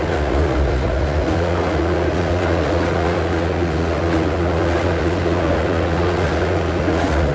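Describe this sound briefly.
Highway HHF truck-mounted pressure digger drilling into rocky ground: its engine and hydraulic drive run steadily under load, over a low rumble that shifts in pitch now and then.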